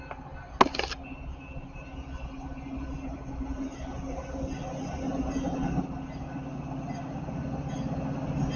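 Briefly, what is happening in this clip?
Metra diesel locomotive approaching, its engine drone and the train's rumble growing steadily louder as it nears.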